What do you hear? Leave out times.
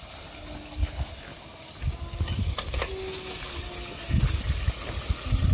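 Food frying and sizzling in a small pan over an open wood fire, stirred with a metal ladle, with scattered clicks and low knocks.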